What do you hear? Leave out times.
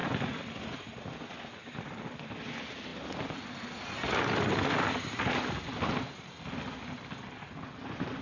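Downhill mountain bikes ridden hard past the trackside one after another: tyres tearing over dirt and rock in rising and falling passes, with sharp knocks of wheels and suspension striking rocks.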